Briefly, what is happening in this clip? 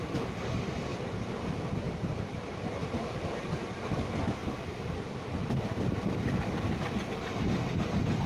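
Freight train of flat wagons rolling past, wheels rumbling and clacking over the rail joints.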